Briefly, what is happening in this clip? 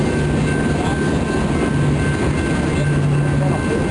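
Freight train of tank cars and covered hopper cars rolling past close by: a loud, steady rumble of wheels on rail with a few thin, steady high tones above it.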